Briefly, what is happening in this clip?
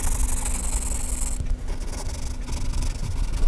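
Graphite pencil scratching on drawing paper, close up: stroke after stroke of shading, with a few brief breaks.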